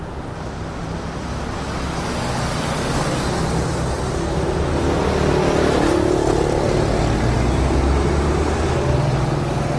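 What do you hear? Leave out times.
Road traffic passing on a city street.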